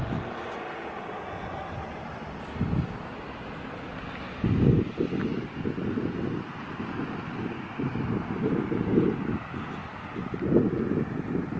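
Wind buffeting the microphone in irregular gusts, heavier from about four and a half seconds in, over a faint steady outdoor hiss.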